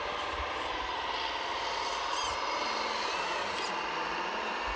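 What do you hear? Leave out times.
Scale RC Bobcat skid-steer loader and RC tipper truck at work, giving a steady mechanical whine and hum of small motors and hydraulics that shifts slightly in pitch as the loader digs and lifts its bucket.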